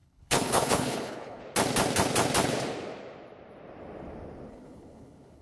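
Palmetto State Armory AR-15 rifle fired in two rapid semi-automatic strings, about four shots and then about six, each crack coming roughly a fifth of a second apart. The shots trail off in a long rolling echo.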